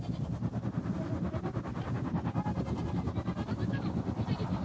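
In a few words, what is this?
noise collage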